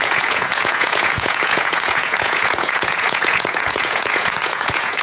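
Audience applauding in a meeting room: dense, steady clapping from many hands.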